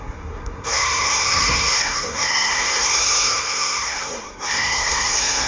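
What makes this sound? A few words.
chainsaw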